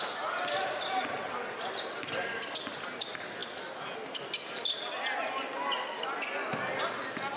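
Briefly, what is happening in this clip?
Live basketball gym sound: many overlapping voices of the crowd and players echoing in a large hall, with a basketball bouncing on the hardwood floor from time to time.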